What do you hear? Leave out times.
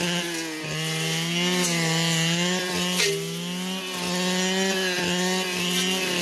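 Two-stroke brush cutter running near full throttle.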